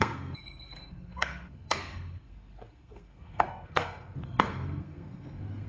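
Sharp knocks of a carving tool striking wood, six strikes at uneven intervals, each with a brief ringing tail, over a low steady hum.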